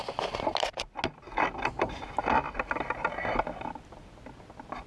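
Handling noise: a quick jumble of clicks, knocks and scrapes for about four seconds, then it goes quiet.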